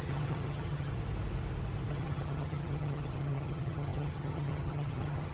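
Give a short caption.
Semi truck's diesel engine droning inside the cab at highway speed, with steady tyre and road noise.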